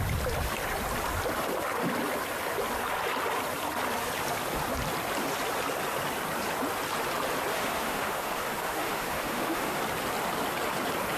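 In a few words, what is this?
water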